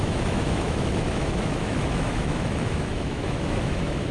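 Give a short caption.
Onboard sound of a radio-controlled model plane's motor and propeller in flight, a steady drone with wind rush.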